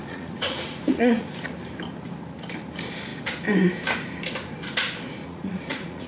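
Close-miked eating sounds from a fried-chicken mukbang: wet mouth clicks, lip smacks and finger licking, with two brief hummed murmurs about one and a half and three and a half seconds in.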